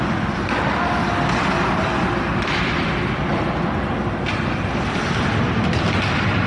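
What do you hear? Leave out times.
Ice hockey play in an indoor rink: sharp clacks of sticks on the puck at irregular moments, with skates scraping the ice, over a steady hum of rink noise.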